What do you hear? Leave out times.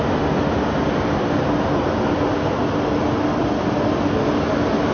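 ZCC1100H hydraulic crawler crane's diesel engine idling, a steady running noise with a faint hum.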